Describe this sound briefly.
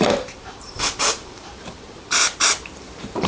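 Irregular clicks, clinks and knocks of 3D-printed plastic parts and metal pieces being handled, fitted together and set down on a workbench while a hand generator is assembled.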